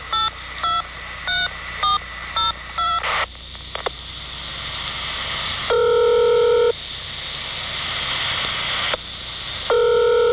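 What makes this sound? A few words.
telephone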